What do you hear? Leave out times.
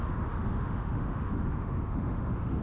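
Steady road noise of a car driving.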